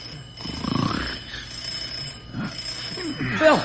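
Telephone bell ringing in bursts, with a man's voice speaking briefly near the end.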